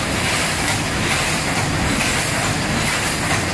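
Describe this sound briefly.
Wire mesh welding machine running, with steady mechanical clattering as line wires feed off the coils into it.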